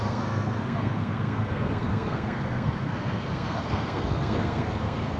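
Steady background noise: a faint low mechanical hum under an even hiss, with no distinct events.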